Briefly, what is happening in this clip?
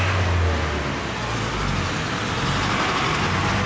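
Road vehicle noise.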